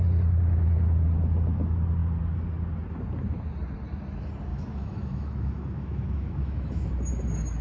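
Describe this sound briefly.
Road traffic crossing the tracks: engines of passing cars, a van and school buses.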